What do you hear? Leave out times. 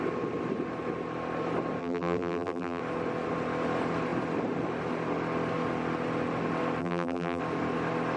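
Outboard motor of a following coaching launch running steadily at speed, a constant hum with several held tones.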